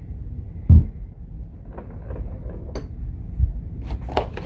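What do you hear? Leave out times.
Hands handling a mogul lock cylinder with a tool in its keyway.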